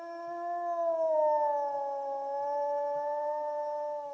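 Gray wolf howling: one long, steady call that eases slightly lower in pitch about a second in, then drops away sharply near the end.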